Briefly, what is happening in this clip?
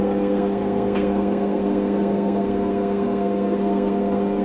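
Steady electrical hum holding one low pitch with overtones, with a few faint light clicks.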